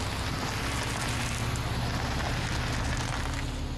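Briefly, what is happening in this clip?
Car driving past on a gravel road: tyres crunching over loose gravel with scattered clicks of flicked stones, and the engine running underneath.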